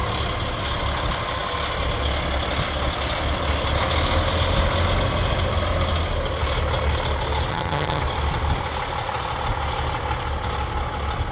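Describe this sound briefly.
Paccar 12.9-litre six-cylinder diesel of a 2013 Peterbilt 389 semi truck running steadily.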